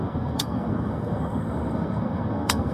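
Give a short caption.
Steady low road and engine rumble inside a moving car's cabin.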